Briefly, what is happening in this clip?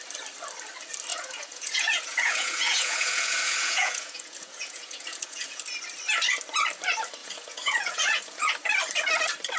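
Omapodi (gram-flour sev strands) deep-frying in hot oil in an aluminium wok, crackling and sizzling.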